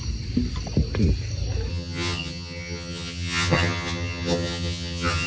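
Scattered dull knocks of firewood logs being set down and shifted by hand onto a small bonfire pile, about ten irregular knocks over the few seconds.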